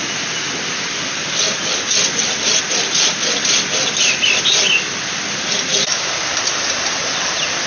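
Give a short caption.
Hard wooden knocks and clatter of bamboo poles being handled and worked.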